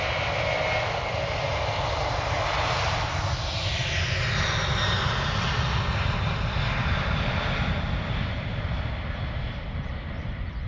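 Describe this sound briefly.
Boeing 767-300's twin jet engines at takeoff power during the takeoff roll.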